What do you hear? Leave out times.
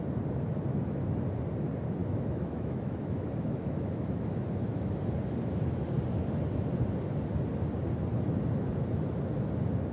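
Ocean surf breaking and washing up a sandy beach, a steady rush, with wind on the microphone.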